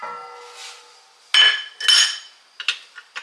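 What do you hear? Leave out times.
Kitchenware being handled and knocked together.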